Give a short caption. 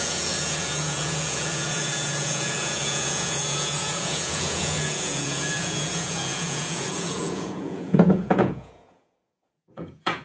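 Table saw running with a steady motor hum while its blade cuts through plywood.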